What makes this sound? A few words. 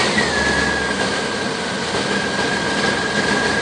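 truck engine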